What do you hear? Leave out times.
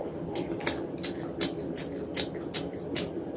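Close-up eating sounds: wet chewing and lip smacking of a mouthful of fried rice and chicken eaten by hand.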